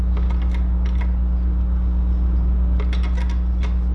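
Hydraulic floor jack being pumped to raise a motorcycle engine: two runs of short metallic clicks and clanks, about half a second in and again about three seconds in, over a steady low hum.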